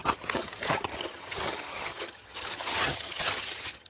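Clear plastic wrapping crinkling and rustling as a rolled diamond painting canvas is handled, loudest near the end.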